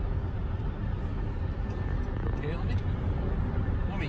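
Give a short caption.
Steady low road noise inside a car's cabin while driving at highway speed: tyres and engine making a continuous rumble.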